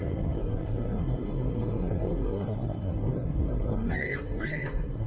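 Steady low rumble of a car driving slowly, with a bird calling: a pair of short calls at the start and another pair about four seconds in. The sound cuts off abruptly near the end.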